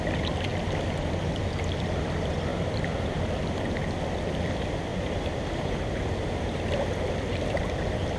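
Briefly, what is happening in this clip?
Creek water flowing steadily, a constant rushing of the current around the wader's position.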